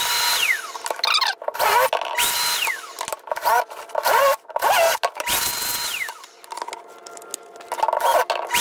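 DeWalt cordless drill running a countersink bit into hardboard in short bursts, played back fast so it sounds high and quick: each burst rises in pitch, holds briefly and falls away as the trigger is released, about four or five times, with clicks in between.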